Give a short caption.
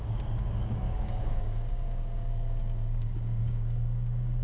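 1970 Plymouth Road Runner's 383 big-block V8 running under way, heard from inside the cabin.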